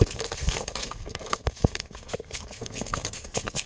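A dog running through dry grass and brush, heard close up from a camera strapped to its body: a quick, uneven run of footfalls with crackling and scraping as dry stalks and twigs brush past.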